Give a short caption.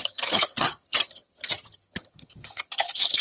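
A trading-card cello pack's shiny plastic-foil wrapper being crinkled and torn open by hand.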